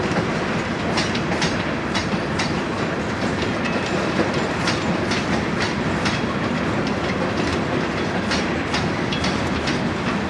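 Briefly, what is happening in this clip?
A freight train of double-stack container well cars rolling past with a steady rumble of wheels on rail.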